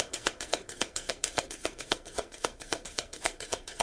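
A deck of tarot cards being shuffled by hand: a quick, even run of light card-on-card flicks, about eight a second.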